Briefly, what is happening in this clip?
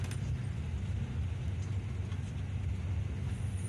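Yutong bus riding along a road, heard from inside the cabin: a steady low engine and road rumble, with a few faint light rattles.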